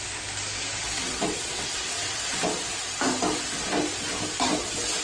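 Moringa leaves and onions sizzling in an open aluminium kadai. From about a second in, a steel ladle stirs them, clanking sharply against the pan several times.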